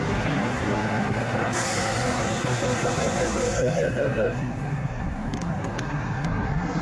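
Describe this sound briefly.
MTR Tsuen Wan line M-train pulling out of a station, heard from inside the carriage: steady rumble of the train.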